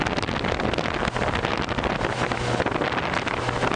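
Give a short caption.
Motorboat running steadily under way at speed: engine drone mixed with rushing water and wind buffeting the microphone.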